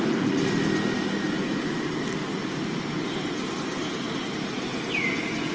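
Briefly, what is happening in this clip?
Steady low outdoor rumble.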